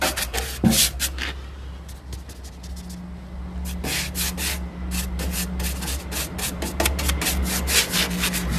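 Paintbrush bristles scrubbing rust converter onto a steel fuel tank in quick back-and-forth strokes. The strokes pause for a couple of seconds about one and a half seconds in, then resume. A steady low hum runs underneath.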